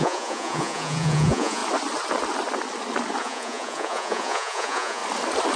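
Small waves washing and trickling over shoreline rocks in a steady hiss, with a brief low rumble about half a second in.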